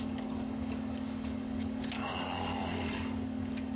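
Bundles of thin wires being handled and sorted inside a metal power-supply chassis, with a few faint clicks and rustles, over a steady low electrical hum.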